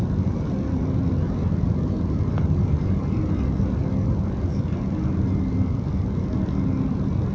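Steady low rumble of distant road traffic, with faint short tones now and then.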